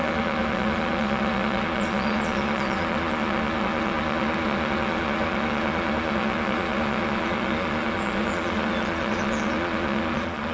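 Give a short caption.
Lorry diesel engine running steadily at a constant speed, driving the hydraulics of its truck-mounted crane as a load is lifted off the flatbed.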